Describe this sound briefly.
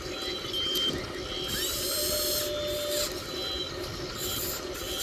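Small electric gear motors of a radio-controlled model excavator whirring as it works its arm and swings its bucket over the dump truck.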